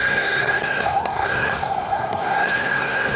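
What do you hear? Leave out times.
Small electric gear motors of a Yigong RC toy excavator whining as it drives on its tracks.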